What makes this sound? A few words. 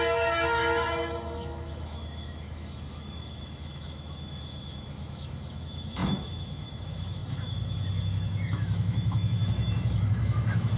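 diesel locomotive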